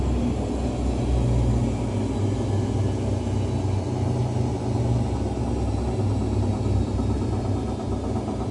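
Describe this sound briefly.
Daewoo DWD-FT1013 front-loading washing machine running in its spin program with a steady low hum.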